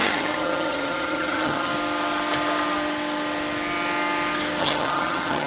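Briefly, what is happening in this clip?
Medium-frequency KGPS induction forging furnace running while it heats steel bars in its coils: a steady high-pitched whine over a lower electrical hum.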